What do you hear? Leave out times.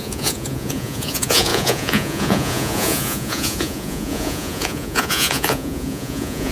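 Folded origami paper crinkling and rustling in short, scattered bursts as paper hearts are handled and set down.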